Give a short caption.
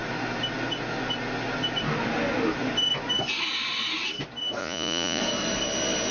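HAAS TM-1 CNC milling machine running with a steady mechanical hum, through a string of short high beeps.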